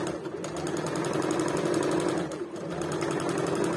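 Electric sewing machine running steadily as it stitches a seam, with a fast, even stitching rhythm. It eases off briefly about two-thirds of the way through, then picks up again.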